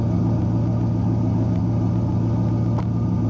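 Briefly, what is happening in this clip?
Swapped 5.3-litre LS V8 in a Ford Ranger idling steadily, heard from inside the cab.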